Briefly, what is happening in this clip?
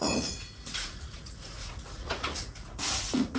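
Irregular clunks and knocks of metal parts and tools being handled, about a dozen of them.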